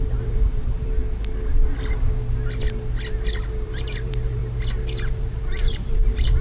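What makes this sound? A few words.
bird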